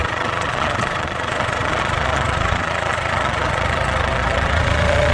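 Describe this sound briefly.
Compact tractor's engine running steadily under load while driving a PTO rotary tiller through soil, with a steady whine above the engine.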